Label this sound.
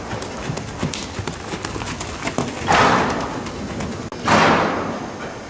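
horse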